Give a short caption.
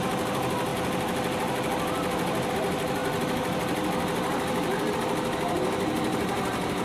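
Tajima multi-needle embroidery machine stitching lettering onto a cap on its cap frame, running steadily at about 740 rpm with a continuous rapid needle clatter.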